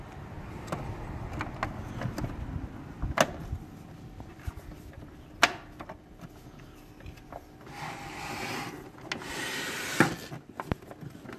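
Plastic end cover of a sewing machine being fitted and pressed onto the machine by hand: a few sharp plastic clicks and knocks, with rubbing and handling noise between them.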